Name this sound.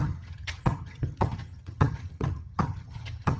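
basketball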